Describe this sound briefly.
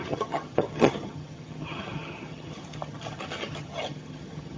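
A hard plastic plate cover is set down over a plate on a meal tray, and items on the tray are handled. This gives a cluster of sharp clicks and knocks.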